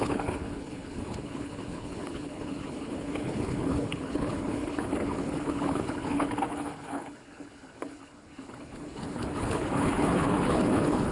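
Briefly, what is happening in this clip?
Mountain bike riding down a dirt singletrack: wind buffeting the microphone, tyres rolling over dirt and the bike rattling over bumps.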